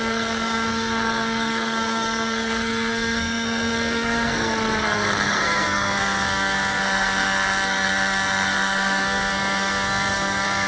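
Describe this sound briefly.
Brushless electric motor and propeller of a Dynam Hawk Sky RC plane whining in flight, heard from a camera mounted on the plane.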